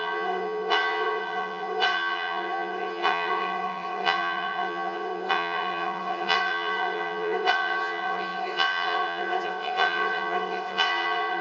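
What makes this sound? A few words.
church bell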